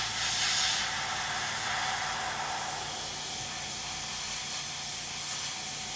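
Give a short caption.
Airbrush spraying paint.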